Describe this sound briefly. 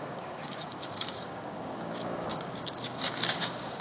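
A cat's claws scratching and scrabbling on tree bark as it climbs down the trunk.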